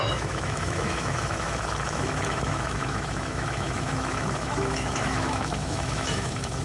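Dried-fish and masala curry simmering in an aluminium pot, a steady bubbling hiss. Just after the start a short loud metallic clang rings out as the aluminium pot lid is set down on the stovetop, and a few light clicks of a spatula in the pot come near the end.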